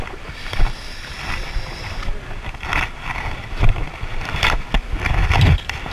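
Footsteps splashing through shallow water and crunching over river cobbles, with irregular sharp clicks of stones knocking together and low thumps from the footfalls, busiest in the second half.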